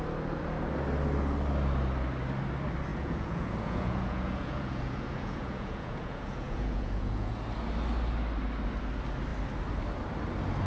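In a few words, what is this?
road traffic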